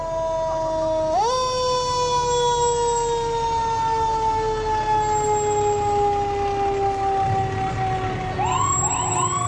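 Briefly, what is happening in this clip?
Fire truck siren holding one long tone that slowly falls in pitch.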